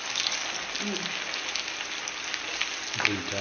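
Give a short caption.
Chicken pieces deep-frying in a wok of hot oil.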